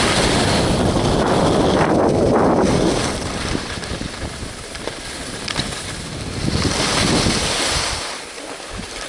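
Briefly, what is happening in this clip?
Skis sliding and scraping over packed snow, with wind rushing over the camera's microphone.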